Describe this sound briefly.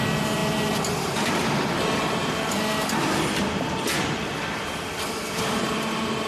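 Hydraulic metal-shavings briquetting press running with a steady machine noise.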